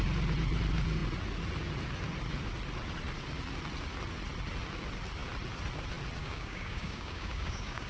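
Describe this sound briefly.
Steady rain falling on a paved alley, a constant hiss.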